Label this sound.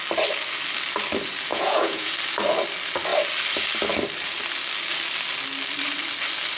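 stir-frying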